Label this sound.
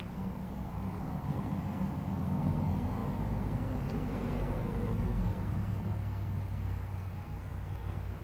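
rumble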